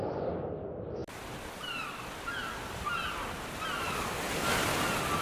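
Ocean surf washing steadily, with a series of short bird calls repeating about every half second over it. About a second in, a muffled, dull sound cuts off abruptly and the surf sound takes over.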